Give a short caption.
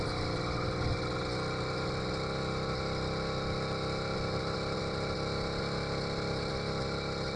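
80cc two-stroke bicycle engine kit running steadily as the motorized bicycle rides along.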